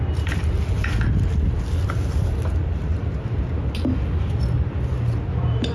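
Small metal heating platforms and stencils being handled and set down on a work mat: a handful of separate light clicks and clacks, over a steady low hum.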